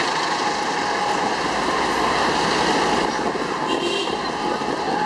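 Steady engine and road noise of a moving jeepney, heard from on board, with street noise mixed in.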